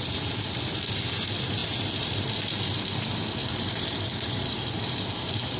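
A steady hiss with a few faint clicks.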